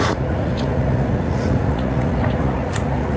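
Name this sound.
slurping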